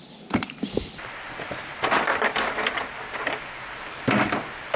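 Plastic bucket being handled and set down in a pickup truck's bed beside a cooler: scattered light clicks and rattles, then a loud thud about four seconds in and two more sharp knocks at the end.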